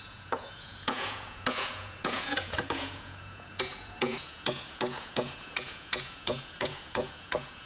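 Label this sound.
wood knocking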